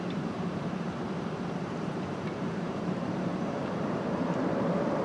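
Steady low rumble of a vehicle, slowly growing louder, with a faint rising whine in the last couple of seconds.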